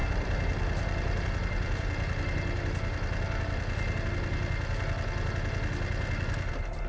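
Motorcycle engine idling steadily, with a faint tick about once a second.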